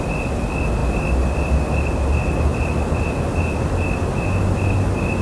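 A cricket chirping steadily: a high pulsing note repeated about two to three times a second, over a low rumble.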